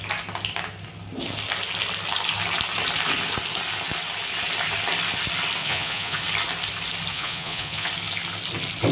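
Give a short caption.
Peeled potato halves deep-frying in hot mustard oil in an aluminium kadai.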